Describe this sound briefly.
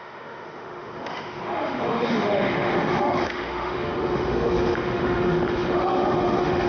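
Hockey skates scraping and carving on rink ice as players skate in.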